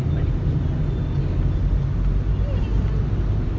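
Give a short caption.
Steady low rumble of road and engine noise inside a car's cabin while it is driven.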